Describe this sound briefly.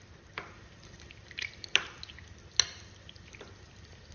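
Metal spoon stirring custard powder into cold milk in a small glass bowl, giving a few light clinks and scrapes against the glass.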